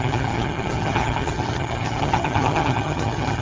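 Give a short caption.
Chinese diesel engine of a home-built boat tractor running steadily as the tractor is driven up ramps onto a flatbed truck, swelling a few times as the revs rise under load.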